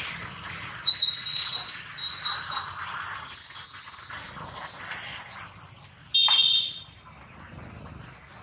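A high, thin whistling animal call held steady for about five seconds, with a second tone just beneath it, ending in a quick downward sweep; after it only a faint background hiss remains.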